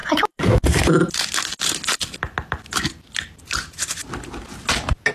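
Slime being squeezed and pulled between the hands, making an irregular run of sticky clicks and pops.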